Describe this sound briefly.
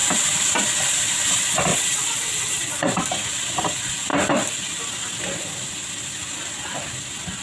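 Chopped garlic sizzling in butter in a wok while a wooden spatula stirs it, clicking and knocking against the pan.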